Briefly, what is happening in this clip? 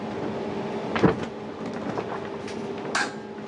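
Repeated metallic clicks and clanks of locking-pliers clamps being fitted and snapped shut on a steel wheel-arch repair panel.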